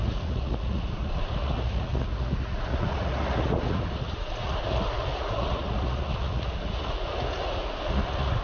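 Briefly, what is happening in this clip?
Wind buffeting the microphone while riding a bicycle on a windy day: a steady, heavy low rumble with a hiss above it.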